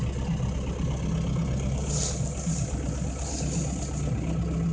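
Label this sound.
tractor engine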